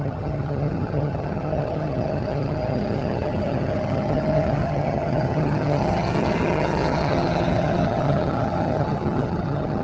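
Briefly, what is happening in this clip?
Continuous road-traffic noise of cars, trucks and motorcycles.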